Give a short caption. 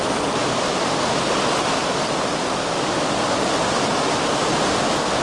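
Flood-swollen river rushing and churning in a steady, loud wash of turbulent whitewater, the river high after hours of tropical-storm rain.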